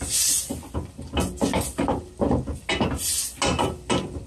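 Wooden spoon scraping and stirring diced chicken against the bottom of a stainless steel pot, in quick irregular strokes: deglazing the browned bits with white wine.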